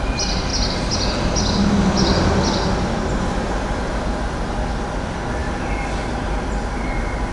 from/behind window, Mladinska, Maribor, Slovenia - morning, wind instrument somewhere
24 April 2014